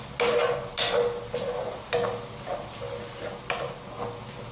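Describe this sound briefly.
Wooden spoon stirring mushrooms in milk in a non-stick frying pan, knocking and scraping on the pan in irregular taps.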